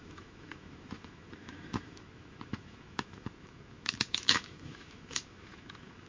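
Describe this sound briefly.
Plastic packaging on a Blu-ray case being torn and crinkled off by hand.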